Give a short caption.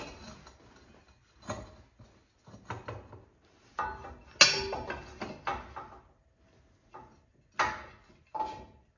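Intermittent light metal clinks, knocks and rustling of hand work as a rubber air-ride bag and its steel mounting plate are handled and fitted onto a rear axle bracket.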